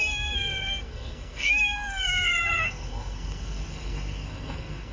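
A stray cat meowing twice: a meow of about a second, then a longer, louder meow that rises sharply at its start and slowly falls.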